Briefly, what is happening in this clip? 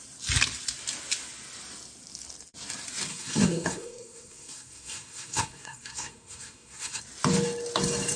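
Wooden chopsticks and a wooden spatula stirring and tossing glazed dried anchovies in a pan: repeated scraping and knocking against the pan, with a faint sizzle.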